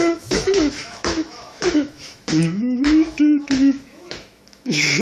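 A voice scat-singing nonsense syllables like "doo bee doop" in short, bouncy notes, about two a second, each starting with a sharp click; about four and a half seconds in comes a louder, rougher burst of voice.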